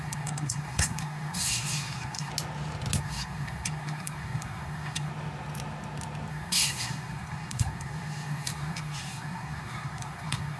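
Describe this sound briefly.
Small plastic building bricks clicking as they are pressed and snapped together by hand: irregular sharp clicks, a dozen or so over the stretch, with a few brief rasps as pieces slide against each other. A low steady hum sits underneath.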